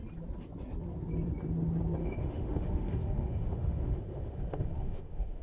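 Low rumble of a Tyne and Wear Metro train in the underground station, swelling about half a second in and then holding steady.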